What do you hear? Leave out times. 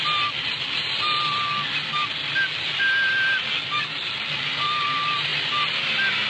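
A simple high tune on a flute, two notes alternating in long held notes and short ones, over a steady low whirr and hiss from the walking tin toy robot.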